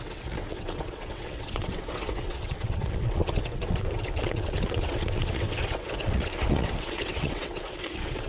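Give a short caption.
Gravel-bike tyres rolling and crunching over a loose gravel and dirt track, with many small rattles and knocks from stones and the bike.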